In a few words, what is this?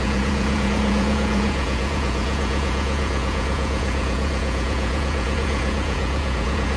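excavator engine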